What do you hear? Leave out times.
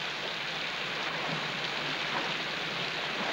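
Steady rain falling, a dense even hiss.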